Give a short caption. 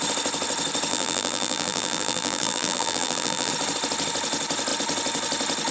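Home-built single-cylinder two-stroke opposed-piston model engine running steadily and fast on petrol, just started to turn backwards.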